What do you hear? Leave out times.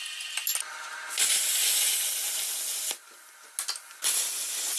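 A CT520D plasma cutter hisses in three bursts as it cuts through a steel frame bracket.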